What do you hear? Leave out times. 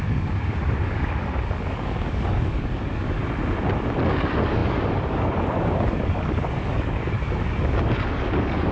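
Wind rushing over the microphone as a Teverun Fighter Supreme 7260R electric scooter rides at speed in its third speed mode.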